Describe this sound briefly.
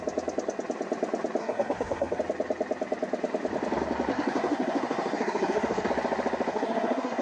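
Diesel engine of a heavy multi-axle off-road crane truck running hard as it crawls up a muddy rutted track.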